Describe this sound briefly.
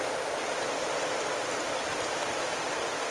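Steady, even hiss of falling rain or sleet.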